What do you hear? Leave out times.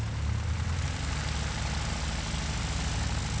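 Sonex homebuilt light aircraft's piston engine and propeller running steadily at low taxi power as it taxis past.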